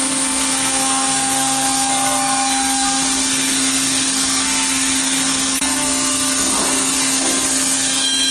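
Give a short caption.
Spindle of a PADE six-axis CNC router running with a steady whine over a constant rush of noise while its cutter mills a solid-wood chair part.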